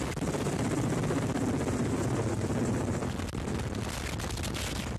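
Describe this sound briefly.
Mi-8 helicopter's twin turboshaft engines and main rotor at take-off power close by, as it lifts off with an underslung fire bucket and climbs away, rotor wash buffeting the microphone.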